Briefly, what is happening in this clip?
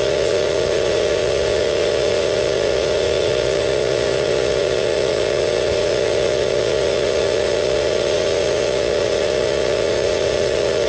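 A motor running steadily with an unchanging hum.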